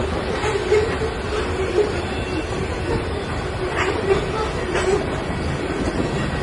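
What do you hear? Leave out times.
Long freight train of covered hopper cars rolling past: a steady rumble of steel wheels on rail, with occasional sharp clicks from the wheels.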